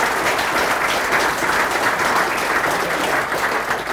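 Audience applauding steadily, starting to die down near the end.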